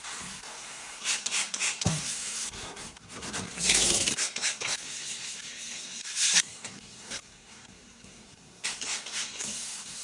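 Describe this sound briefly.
Kitchen cleaning sounds.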